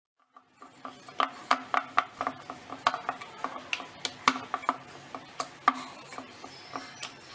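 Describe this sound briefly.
Wooden rolling pin rolling chapati dough on a wooden board.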